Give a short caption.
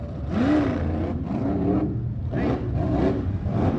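Supercharged alcohol-burning mega truck engine revving up and running at high revs.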